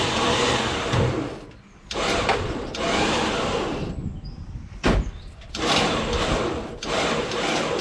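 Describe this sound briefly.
Recovery truck's winch hauling a small car up the tilted flatbed, running in several long pulls with short stops between them.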